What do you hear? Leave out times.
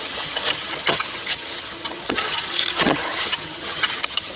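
An overcoat being taken off and hung up: cloth rustling, with scattered, irregular knocks and clicks of footsteps and handling.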